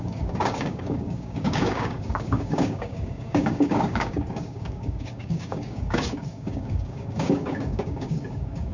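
Bowling pinsetter cycling: the pin deck lowering and setting pins with irregular clanks and knocks over the machine's steady rumble.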